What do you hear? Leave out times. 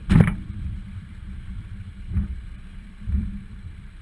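A Volvo XC60 driving over a rocky trail, heard from a camera mounted on its bumper: a low, steady rumble broken by irregular knocks and jolts as the tyres and body go over rocks.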